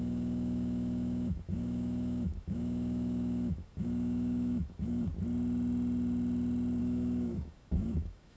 Sound effects > Human sounds and actions
Electric motor running with a steady mechanical hum and vibration.
vibration, machine, industrial, motor, hum, electric, mechanical